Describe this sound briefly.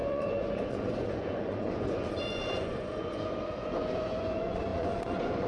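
Light-rail tram heard from inside the driver's cab.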